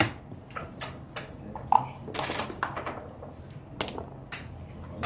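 Backgammon checkers and dice clicking and knocking on the board: a series of sharp separate clicks, with a short rattling stretch about two seconds in.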